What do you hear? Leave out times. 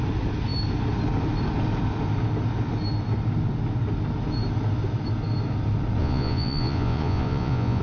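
Komatsu PC300-8M0 hydraulic excavator's six-cylinder diesel engine running steadily, with a short high beep repeating on and off.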